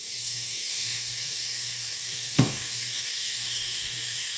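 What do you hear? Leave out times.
Frozen beef patties hissing and sizzling faintly as they are laid with metal tongs into a preheated air fryer basket.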